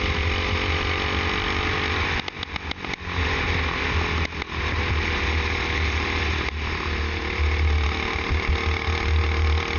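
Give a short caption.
Racing go-kart's engine running hard at speed, its pitch rising and falling slowly through the corners, with heavy wind rumble on the kart-mounted camera's microphone.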